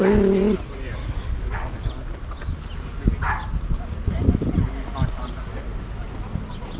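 Footsteps of people walking on a paved path, irregular knocks over a steady low rumble, with a brief hummed note from a voice about half a second in.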